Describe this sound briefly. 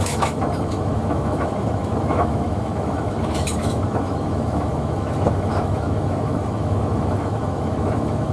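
Hoover Visiontech Infinity VTV581NC tumble dryer running on its Rapid 40 drying programme: a steady hum from the motor and fan as the drum turns with a bathmat tumbling inside.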